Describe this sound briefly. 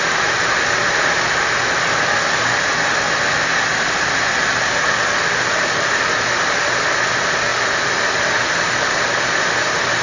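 Milling machine spindle running as an end mill cuts a keyway in a motor shaft, under the steady hiss of an air mist coolant sprayer and a low motor hum.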